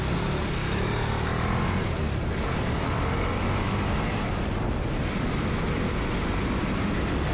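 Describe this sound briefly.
TVS Apache RR310's single-cylinder engine running as the bike is ridden, with wind rush on the bike-mounted camera.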